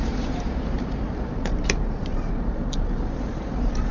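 Steady low rumble with a few light clicks in the middle, as a sharp tool pries the back glass off a Samsung Galaxy S10e.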